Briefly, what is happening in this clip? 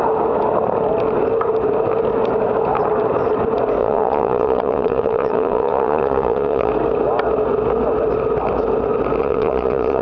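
Steady wind rush and road noise while riding a bicycle, picked up by a camera mounted on the bike, with a steady hum underneath and faint scattered ticks.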